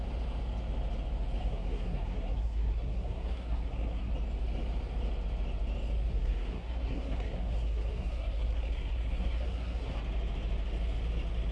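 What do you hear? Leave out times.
Diesel engine of a Freightliner Cascadia semi-tractor running steadily at low speed as the truck maneuvers, a continuous deep rumble.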